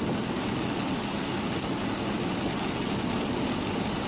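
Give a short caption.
Inside a car driving in heavy rain: a steady rush of rain and wet tyres on the road, under the car's engine.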